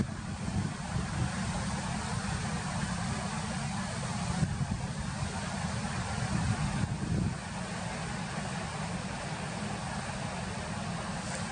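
Mountain stream rushing over rocks in white-water rapids: a steady, loud rush with a deep rumble underneath. The sound shifts slightly a few times.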